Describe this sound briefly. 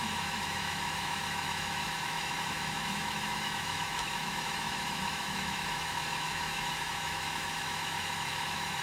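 Motor-driven potter's wheel running at a constant speed: a steady motor hum and whir that starts just after the opening and holds unchanged.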